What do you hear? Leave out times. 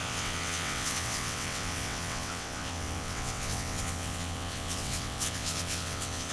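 Steady low hum of a car idling, heard from inside the cabin, with scattered small clicks and crackles over it.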